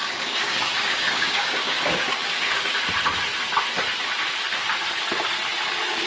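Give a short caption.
Pieces of tambakol (tuna) fish frying in hot cooking oil.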